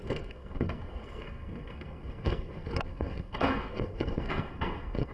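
Irregular sharp knocks and clicks, with a brief rustling burst about three and a half seconds in.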